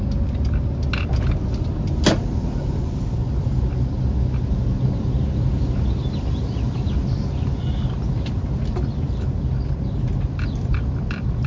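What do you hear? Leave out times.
Car engine and tyre noise heard from inside the cabin while driving slowly.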